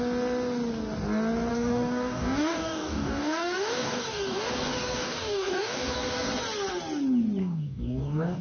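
Motorcycle engine revved hard, held at high revs, then blipped down and up several times before the revs fall away, with one last short rev near the end.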